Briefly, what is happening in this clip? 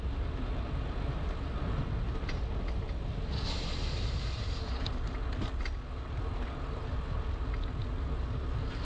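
Wind rushing over the microphone of a camera riding on a moving bicycle: a steady deep rumble mixed with road noise.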